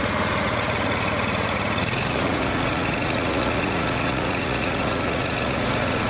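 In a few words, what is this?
mower engine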